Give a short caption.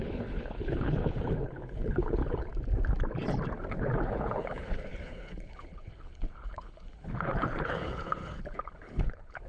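Water rushing and sloshing around a camera in a waterproof housing as a scuba diver goes under and descends.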